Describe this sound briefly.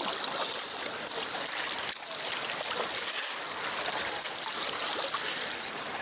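Water rushing and splashing along the bow of a paddled kayak, with a few sharper splashes or knocks spread through.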